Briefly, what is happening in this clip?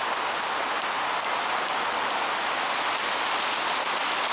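Steady traffic noise from a congested city street, with faint, irregular high ticks scattered through it.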